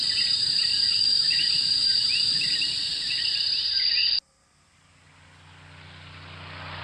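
A steady, high-pitched drone of insects with small bird chirps over it, which cuts off abruptly about four seconds in. A scooter engine then approaches, growing steadily louder.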